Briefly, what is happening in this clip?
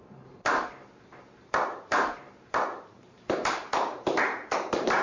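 A slow clap.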